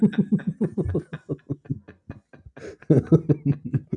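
Laughter after a joke: a run of quick, rhythmic ha-ha pulses that fades in the middle and swells again about three seconds in.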